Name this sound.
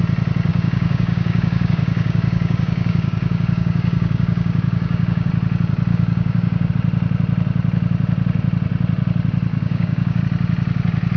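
motorcycle engine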